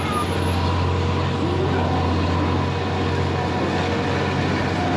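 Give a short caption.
City street ambience: steady low rumble of road traffic, with faint voices from passers-by.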